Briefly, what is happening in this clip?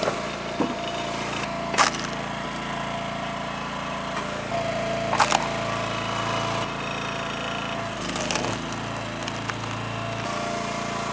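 Split-Fire 3490 two-way log splitter running steadily, its engine drone and a steady whine underneath.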